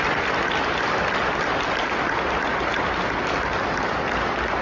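Audience applauding, a steady mass of clapping at the end of a clarinet and piano performance.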